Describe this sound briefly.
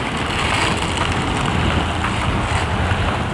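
Skateboard wheels rolling over asphalt: a steady rumbling noise, with wind buffeting the microphone.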